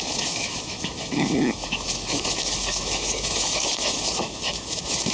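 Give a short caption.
Schipperke puppies scuffling on leaf-strewn grass: a steady patter of paws and rustling of fallen leaves.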